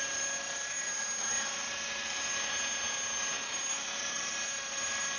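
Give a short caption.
Rotary polisher with a wool pad running on a car's paint, buffing out swirl marks.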